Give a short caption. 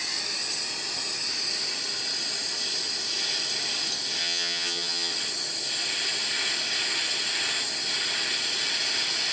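Handheld butane torch burning with a steady hiss as it heats a small metal part held in pliers.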